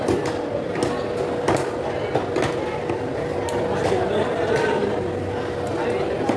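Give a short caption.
Market hubbub of overlapping voices, with short sharp knife clicks and taps as a large knife cuts through a tuna on a wooden chopping block. A steady hum runs under it all.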